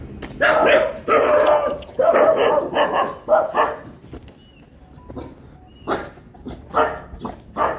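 A dog barking repeatedly: a quick run of barks in the first half, then a couple more near the end.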